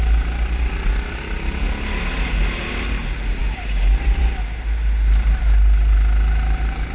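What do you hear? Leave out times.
Racing engine revving up and down again and again, its pitch rising and falling over a heavy low rumble.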